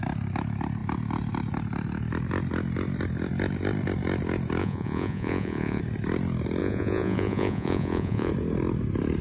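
Motorcycle engines running loud and rough as the bikes ford a shallow river, with water splashing around the wheels.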